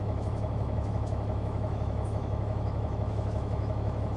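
Caterpillar C-9 ACERT diesel engine of a Neoplan AN459 articulated bus running steadily, heard from the rear seats inside the cabin, with a constant low hum.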